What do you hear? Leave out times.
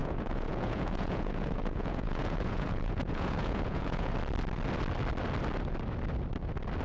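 Heavy wind buffeting the microphone of a vehicle moving along a dirt track, mixed with the vehicle's engine and road rumble.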